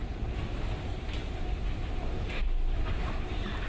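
Steady low rumble of background room noise picked up by the microphone, with a few faint soft clicks.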